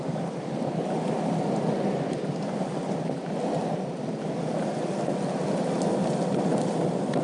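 Meepo V3 electric skateboard's wheels rolling fast on asphalt: a steady, rough rumble with a few sharp clicks scattered through it.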